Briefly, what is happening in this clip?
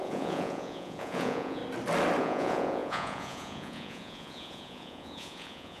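Farm livestock.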